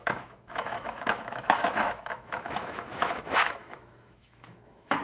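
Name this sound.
paint tubes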